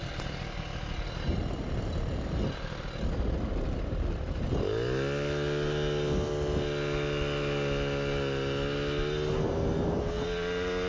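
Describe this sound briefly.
Two-stroke engine of a Puch Maxi moped with an expansion-chamber pipe, revving up and down under a rider.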